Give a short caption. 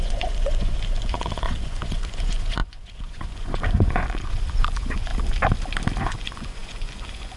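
Underwater sound picked up by a freediver's camera.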